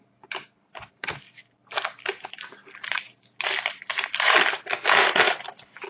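Foil trading-card pack wrapper crinkling and tearing as it is opened by hand, a run of irregular rustles that grows loudest about four to five seconds in.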